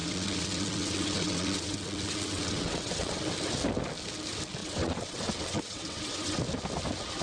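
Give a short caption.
Pegson tracked jaw crusher at work. Its CAT 3306 six-cylinder diesel engine drones steadily under a continuous hiss of crushed stone pouring off the discharge conveyor onto the stockpile.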